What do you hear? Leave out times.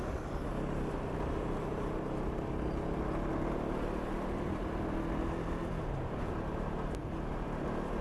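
Motorcycle engine running under way, its note climbing and dropping several times with throttle and gear changes, over steady wind rumble on the rider's microphone.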